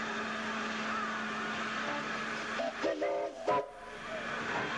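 Steam locomotive, a USATC S160 2-8-0, hissing steadily. About three seconds in its whistle gives two short blasts, the second shorter than the first.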